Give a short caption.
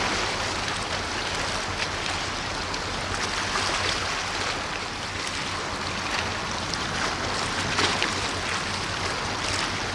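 Steady wash of water and wind with the low, even drone of a ship's engines underneath.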